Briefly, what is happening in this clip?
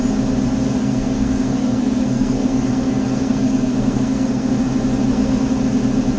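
A steady low hum with a few fixed pitches in it, unchanging throughout.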